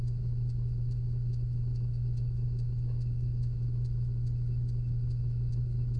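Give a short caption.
Metal lathe running steadily with its spindle turning: an even low hum with a faint, steady high whine above it.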